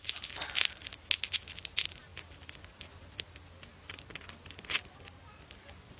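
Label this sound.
campfire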